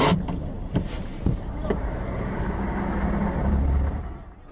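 A single loud bang from a car door right at the start, then a few lighter knocks. Under it a vehicle's engine runs steadily, swelling and then fading out near the end.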